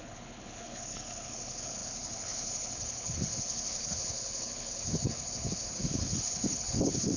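Insect chorus: a steady high-pitched buzzing that swells about half a second in and holds. A few low thumps come and go in the second half.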